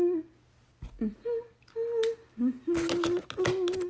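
A woman humming a string of short closed-mouth 'mm' notes at a few different pitches, with a couple of sharp clicks near the end.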